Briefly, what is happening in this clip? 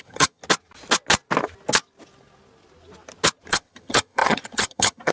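Pneumatic nail gun firing, dozens of sharp shots in quick runs as the sides of a small wooden box are nailed together.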